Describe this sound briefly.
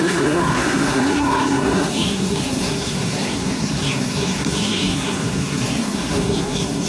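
Cattle mooing.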